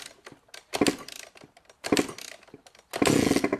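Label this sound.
dirt bike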